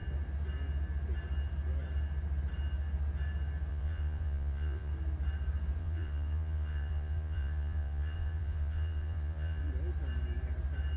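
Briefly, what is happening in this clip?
Steady low rumble of an approaching freight train's diesel locomotives, still some way off, with faint steady high-pitched tones above it.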